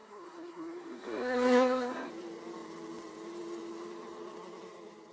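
Bees buzzing, swelling to a loud close pass about one and a half seconds in with a wavering pitch, then fading away.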